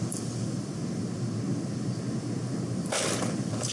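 A stack of ten small magnet pellets dropped down a white tube through a wire coil lands with one sharp clack about three seconds in, ringing briefly after. A fainter click follows near the end, and a soft click comes right at the start.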